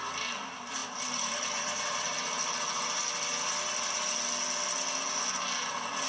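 Drag-racing Camaro's engine idling steadily while staged at the starting line, recorded through an old camcorder's hissy microphone.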